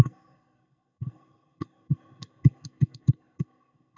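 Irregular sharp clicks and taps of a stylus touching down on a touchscreen as a word is handwritten, about a dozen over a few seconds.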